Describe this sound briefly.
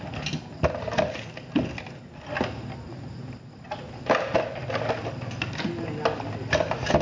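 Plastic parts and wiring being handled on a workbench: irregular clicks, knocks and rattles as an air-conditioner's plastic control box and wire connectors are moved and fitted together.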